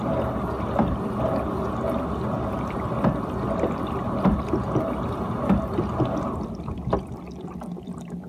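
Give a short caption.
GE dishwasher running through its cycle.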